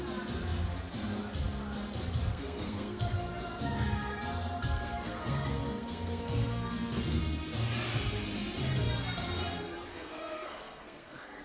都歷, Chenggong Township - Aboriginal small village
Aboriginal small village, Residents Activity Center, The weather is very hot
6 September, 16:15